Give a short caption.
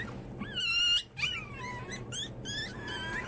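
A litter of white Pomeranian puppies yipping and whimpering in clusters of high, wavering squeaks over a steady low hum.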